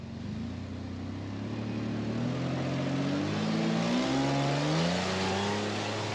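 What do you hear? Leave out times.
Toyota 80-series Land Cruiser engine revving repeatedly, its pitch climbing in steps and dropping back, as it works over a slippery trail.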